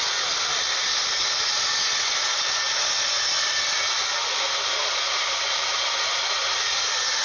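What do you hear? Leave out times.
Vertical band saw cutting lengthwise through a teak log: a loud, steady noise of the blade in the wood with no pauses.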